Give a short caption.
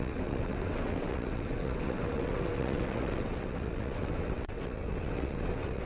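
Motorcycle engine running at a steady pace under way, with heavy wind and road rush over it.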